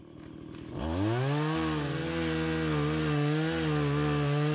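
Small two-stroke chainsaw revving up about a second in, then running at high speed, its pitch dipping and wavering.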